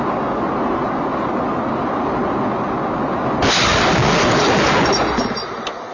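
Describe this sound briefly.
Vehicle crash heard from the dashcam: steady road and engine noise.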